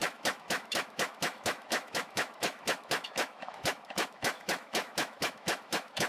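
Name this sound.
pistol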